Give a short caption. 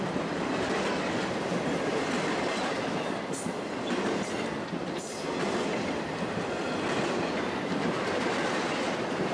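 Intermodal freight train rolling past close by, trailers on flatcars and double-stack container well cars, its steel wheels running steadily over the rails.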